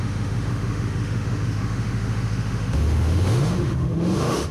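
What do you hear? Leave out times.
LS V8 in a 1949 Chevy 3100 pickup running at idle through its exhaust.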